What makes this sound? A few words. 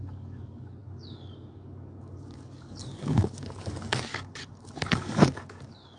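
rustling leaves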